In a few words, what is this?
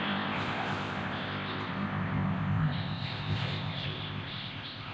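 background hum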